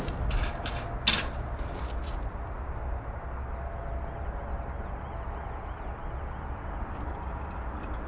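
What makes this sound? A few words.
door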